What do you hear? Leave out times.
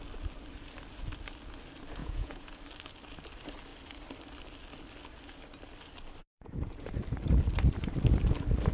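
Mountain bike tyres crunching and crackling over wet gravel, with the bike rattling and wind buffeting the microphone.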